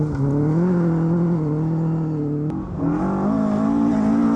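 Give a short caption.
Rally cars driven flat out on gravel forest stages, one after another. Their engines rev up and fall back through the gears.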